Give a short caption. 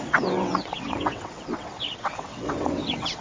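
Warthog piglets grunting and squealing as they jostle to suckle.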